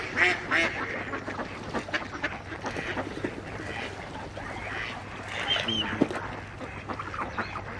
Hundreds of ducks
Five glorious minutes of the sound of ducks! Recorded on the Woodland Lakes holiday park near Thirsk in Yorkshire. Over 100 mallard ducks descend onto a small man-made lake in the midst of the holiday cabins and then proceed to quack loudly and splash about in the water.
It's not mandatory to tell me, I'd just be interested to know.